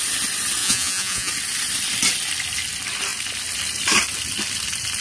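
Tomato and green chillies sizzling in hot oil in an iron kadai, with a metal spatula stirring and scraping the pan a couple of times, about two and four seconds in.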